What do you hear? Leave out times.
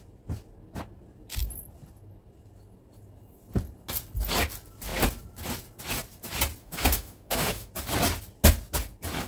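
A quick irregular run of light knocks and flaps.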